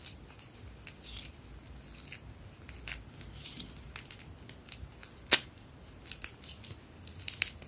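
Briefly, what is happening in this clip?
Orange peel torn off by hand: faint scattered crackles and snaps as the rind is pried up and pulled away.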